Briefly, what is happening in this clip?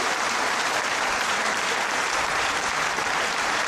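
Theatre audience applauding.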